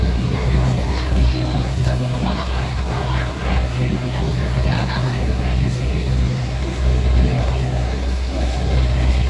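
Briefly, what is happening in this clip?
A waterfall tour boat's engine droning low and steady under a crowd of passengers chattering on deck, with a constant rushing noise of water and wind over it.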